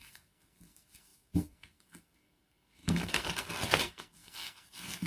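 A deck of cards shuffled by hand: a few faint ticks, then a dense papery rustle of shuffling about two and a half seconds in, lasting a little over a second, with softer shuffling after.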